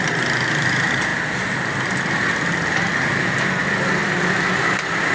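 A steady, loud mechanical drone like an idling engine, with a few faint clicks over it.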